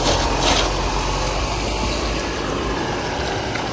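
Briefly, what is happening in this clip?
Off-road vehicle engine running with a steady low rumble.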